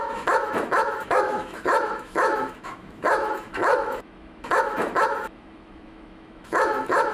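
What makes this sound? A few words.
dog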